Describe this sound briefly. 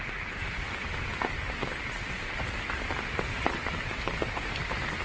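Steady rain falling on a wet street, with scattered drops tapping on an umbrella overhead.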